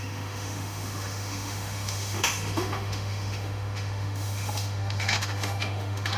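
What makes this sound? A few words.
metal shear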